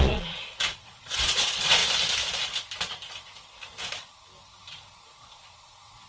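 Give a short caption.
Sweetcorn being husked by hand: leaves tearing and rustling in a few noisy bursts.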